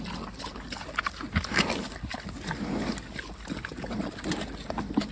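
Pigs chewing raw yacon tubers: a run of irregular, crisp crunches.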